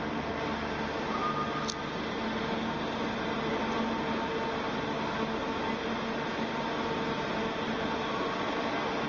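The Great Elephant walking machine's diesel engine and hydraulics running with a steady drone as it walks, with a single sharp click about one and a half seconds in.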